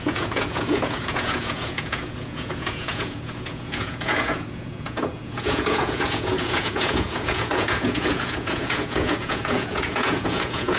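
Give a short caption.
Microfiber towel rubbing over a plastic RC car body, buffing off a freshly wiped-on spray detailer, with irregular scrapes, light clicks and knocks as the truck is turned in the hands.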